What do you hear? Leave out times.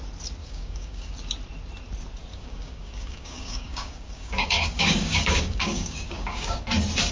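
Alexandrine parrots biting and chewing watermelon chunks in a steel feeding bowl: faint scattered clicks.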